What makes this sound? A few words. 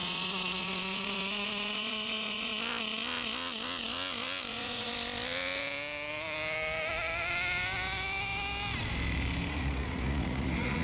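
nitro RC engine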